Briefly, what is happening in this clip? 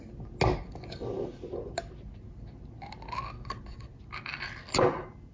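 Aluminium pull-tab cap of a glass One Cup sake jar being peeled open by hand: a few sharp clicks and snaps as the tab is worked.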